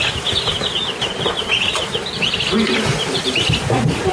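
A brood of baby chicks peeping continuously, many short high peeps overlapping. A single sharp knock about four seconds in.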